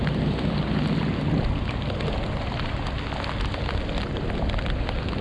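Steady rain falling on the lake and the angler's gear, with scattered single drops ticking close to the microphone.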